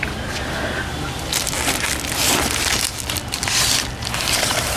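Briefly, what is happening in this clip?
Crinkling and rustling handling noise close to the microphone.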